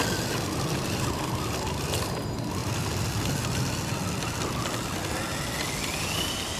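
Electric motor and gearbox of a 6x6 RC truck whining, its pitch rising and falling with the throttle and climbing near the end before cutting out. Its tyres crunch over dirt and dry leaves.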